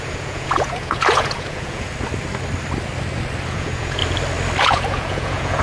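A chub splashing at the surface of the river close to the bank: one splash at the start, two more in quick succession about a second in, and another about four and a half seconds in.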